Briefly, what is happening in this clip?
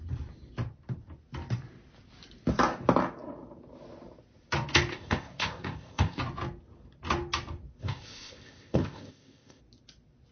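Scattered clicks, taps and rattles of a screwdriver and small metal screws handled against a steel PC chassis as the motherboard is screwed down.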